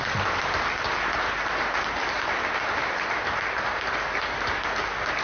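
Audience applauding: a steady round of clapping that cuts off abruptly near the end.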